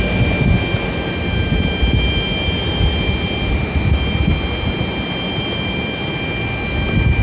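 Distant Airbus A350-900's Rolls-Royce Trent XWB turbofans at takeoff thrust during the takeoff roll: a steady jet rumble. Irregular low thumps of wind on the microphone come through it, the strongest about seven seconds in.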